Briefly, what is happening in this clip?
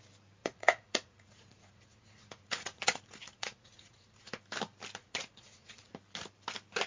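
A large deck of tarot cards being shuffled and handled by hand over a wooden table: irregular crisp snaps and slaps of the card edges.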